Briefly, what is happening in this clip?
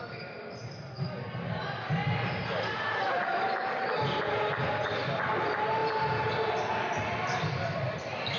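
Basketball game in a large gym: a ball bouncing on the hardwood court, sneakers squeaking several times, and players' and onlookers' voices echoing in the hall.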